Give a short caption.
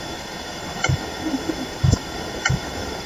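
Computer mouse buttons clicking.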